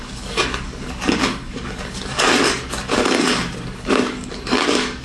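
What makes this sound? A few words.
ice chewing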